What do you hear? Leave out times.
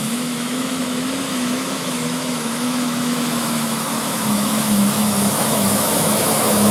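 A John Deere super stock pulling tractor's engine running flat out under the load of the sled.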